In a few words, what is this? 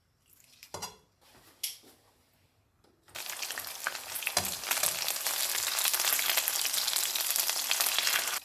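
chopping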